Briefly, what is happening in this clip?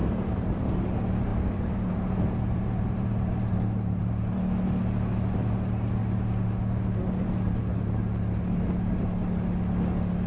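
Yamaha MT-07's 689 cc 270° parallel-twin engine through an Akrapovič exhaust, running at a steady note while the bike cruises along at an even pace.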